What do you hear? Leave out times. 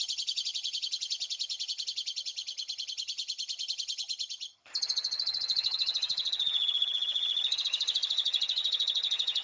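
Recorded songbird calls.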